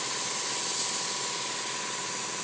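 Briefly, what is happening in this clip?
Gravity-feed paint spray gun hissing as compressed air atomises white paint onto a car body. The trigger is pulled in bursts.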